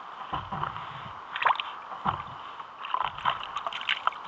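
Small waves lapping and slopping against a sit-on-top kayak's hull, with a few soft knocks and clicks.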